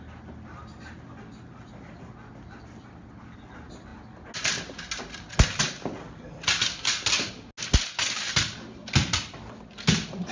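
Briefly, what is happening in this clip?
A Belgian Malinois barking.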